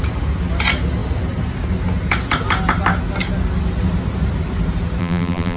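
Light clicks of a lead-acid battery plate pack, lead plates and separators, being handled: one click about half a second in, then a quick run of about five near the middle. Under them runs a steady low rumble of vehicle traffic.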